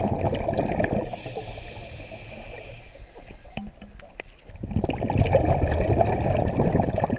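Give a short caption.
Scuba diver breathing through a regulator underwater.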